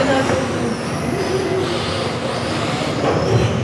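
Electric 1:10 RC touring cars racing around an indoor track, their motors giving a high whine that rises and falls as the cars pass, over background voices.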